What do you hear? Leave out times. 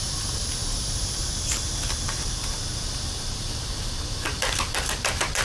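A deck of tarot cards being shuffled by hand. A few scattered card clicks.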